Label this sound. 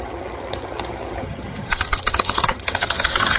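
duct tape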